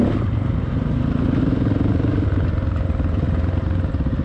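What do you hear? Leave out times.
KTM 690 single-cylinder dual-sport motorcycle running off-road, its engine note rising and falling with the throttle.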